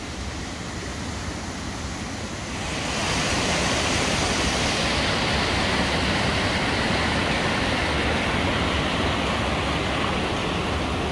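Rushing white water of the Nant Dol-gôch stream tumbling over rocks in a cascade at Dolgoch Falls: a steady rush that grows louder about three seconds in and then holds.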